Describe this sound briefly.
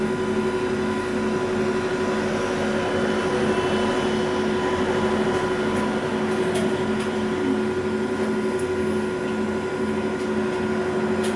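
Steady hum inside a double-decker bus's upper deck, its engine and on-board machinery running evenly with constant tones and no rise in pitch, with a few faint clicks.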